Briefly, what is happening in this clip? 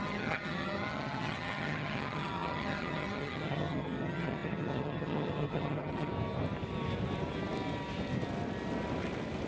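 Petrol engine and rotor of a Wiplash Gasser RC helicopter in aerobatic flight, its pitch repeatedly rising and falling as it manoeuvres.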